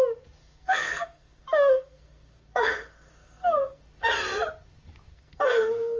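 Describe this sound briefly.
A woman sobbing: sharp, ragged breaths in alternate with short whimpers that fall in pitch, over and over.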